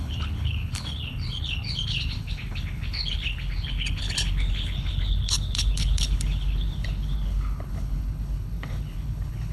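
A songbird singing a long run of quick, repeated chirping notes that ends in a short trill. About five and a half seconds in come a few sharp clicks, from utensils working in a clay mortar.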